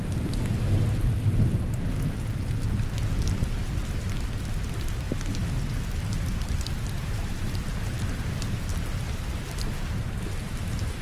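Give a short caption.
Thunder rolling over steady rainfall.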